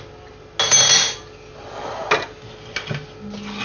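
A kitchen utensil scraping and knocking against a frying pan: one short scrape about a second in, then a few light knocks. A faint low steady hum comes in near the end.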